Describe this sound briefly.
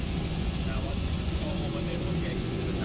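Helicopter engine and rotor droning steadily, heard from inside the cabin in flight.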